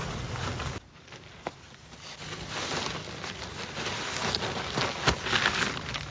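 Rustling of a nylon tent bag and crunching of dry pine needles as the tent is unpacked on the ground, with a few small knocks.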